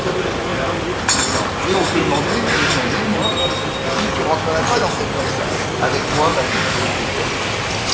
Rue Lucien Sampaix, Paris, France - AMB PARIS PLACE QUAI DE VALMY MS SCHOEPS MATRICED
This is a recording of the Quai de Valmy near to the Canal St Martin in Paris. I used Schoeps MS microphones (CMC5 - MK4 - MK8) and a Sound Devices Mixpre6.